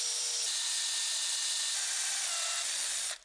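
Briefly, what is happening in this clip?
Steel threaded rod in a bench vise being worked with hand tools, in runs of quick scraping strokes, alternating with two long stretches of a power tool running steadily.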